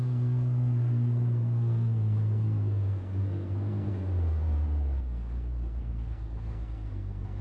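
Kawasaki STX 160X jet ski's four-cylinder engine running steadily at speed. About two and a half to four and a half seconds in its note falls steadily, and it settles into a lower, pulsing run.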